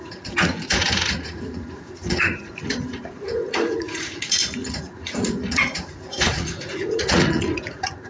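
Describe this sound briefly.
Shelter dogs barking on and off, mixed with short knocks and clatter.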